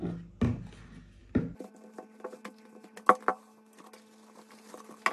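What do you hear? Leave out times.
Hands handling craft materials on a table: rustling of denim fabric being worked over a cardboard tube, with several sharp taps and knocks.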